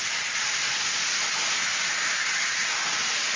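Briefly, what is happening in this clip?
Pressure cooker of freshly cooked rice letting out steam: a loud, steady hiss as the pressure is released.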